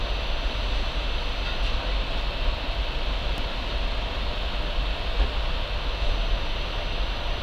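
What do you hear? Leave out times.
Steady interior noise of a Class 334 electric multiple unit: a continuous low rumble with a haze of hiss and faint steady high-pitched tones.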